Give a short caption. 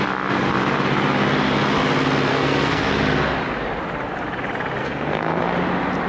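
Piper PA-46 light aircraft's engine running as it taxis.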